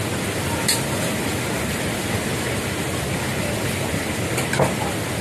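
A few light clinks of a metal utensil and ceramic bowls as noodles are served out: one about half a second in and two near the end. They come over a steady hiss.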